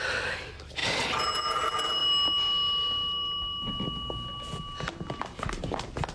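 Telephone ringing: one long, steady ring lasting about four seconds, followed by quick footsteps across a hard floor near the end.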